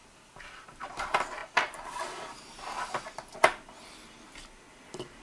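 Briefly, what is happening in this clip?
Small plastic battery packs and thin charge leads being handled and set down on a tabletop: scattered clicks, taps and rustles.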